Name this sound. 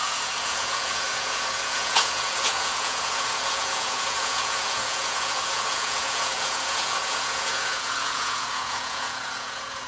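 toy motor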